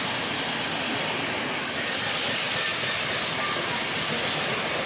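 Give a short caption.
Freight train rolling past close by.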